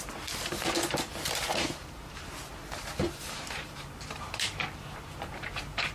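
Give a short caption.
Paper rustling and pages of a thin-paged book being turned, with a chair shifting as a person settles at a desk.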